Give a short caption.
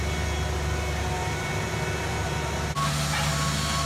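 Diesel engines of asphalt paving machines running with a steady low rumble.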